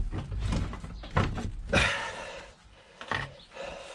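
Handling noise from a car driveshaft and its outer CV joint being worked on a wooden workbench to line up the splines: irregular clicks, knocks and rubbing, with the loudest knock about two seconds in.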